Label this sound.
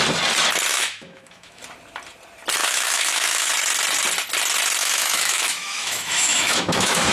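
impact wrench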